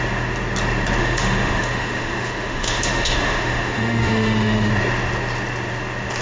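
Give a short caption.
Light scattered clicks and taps of a small Phillips screwdriver working the screws of a plastic collar tag, over a steady room hum.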